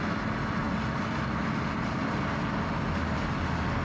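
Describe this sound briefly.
John Deere 7530 tractor's six-cylinder diesel engine running steadily as the tractor drives across the field.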